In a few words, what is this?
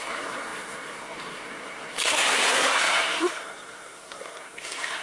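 water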